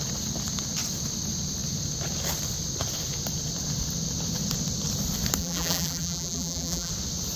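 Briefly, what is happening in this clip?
Steady high-pitched insect chorus in summer woods.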